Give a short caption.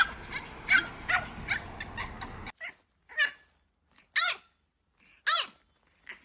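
Small dogs yipping rapidly over steady street noise.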